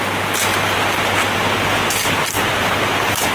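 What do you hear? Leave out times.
Knife and hands cutting and snapping off young bamboo shoots at the base of a clump: scattered sharp snaps and clicks, sometimes two or three close together, over a steady hiss.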